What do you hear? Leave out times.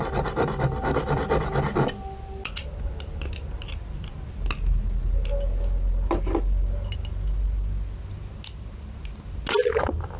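A small hand file rasping on the rusty steel pivot rivet of old pliers in quick back-and-forth strokes, in three spells with short pauses between them.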